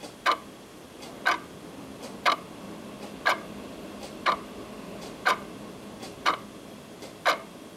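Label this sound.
clock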